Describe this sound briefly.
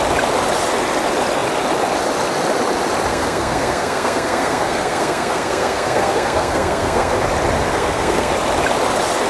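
River water rushing steadily, an even, unbroken sound of flowing current.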